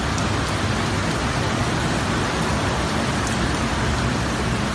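Heavy storm rain pouring steadily, an even, unbroken hiss.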